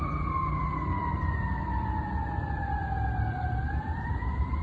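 Fire ladder truck's siren sounding a slow wail, the tone sliding down for about four seconds and then climbing again, over the low rumble of the truck's engine as it drives past.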